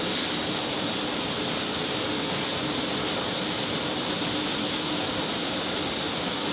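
Breton Huracan multi-blade saw's diamond blades cutting a 12 mm ceramic slab as it feeds along the conveyor: a steady, loud machine noise with a high whine.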